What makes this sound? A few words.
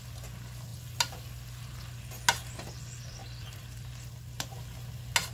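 stir-frying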